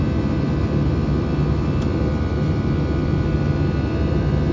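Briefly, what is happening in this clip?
Airliner cabin noise during the climb after takeoff: a steady roar of engines and airflow heard from inside the cabin, with faint steady whining tones above it.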